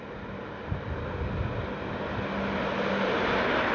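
Large coach bus driving up and passing close by. Its engine and tyre noise swell steadily as it nears and are loudest near the end.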